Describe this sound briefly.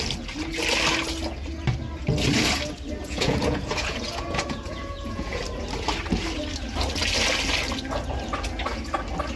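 Hens clucking on and off in a yard, over the crackle of a wood fire burning under a simmering pan, with a few brief hissing surges now and then.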